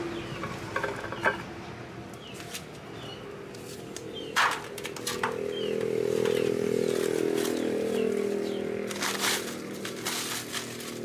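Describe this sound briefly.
A rooster crowing, with a few sharp knocks and clatters as the cement stove mould's basin and metal tube inserts are handled.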